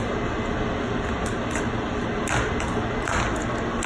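Metal kitchen tongs clicking against a bowl while turning battered chicken in seasoned flour: a few sharp clicks, the loudest about three seconds in, over steady background noise.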